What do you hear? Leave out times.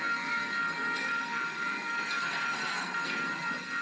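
Freight train of covered hopper cars rolling slowly in reverse.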